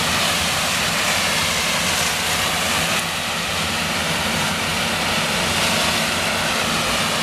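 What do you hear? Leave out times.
New Holland CX8090 combine harvester at work threshing maize with an eight-row Geringhoff corn header.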